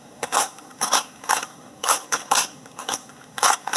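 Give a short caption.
Plastic 3x3 speed cube being turned rapidly during a speedsolve.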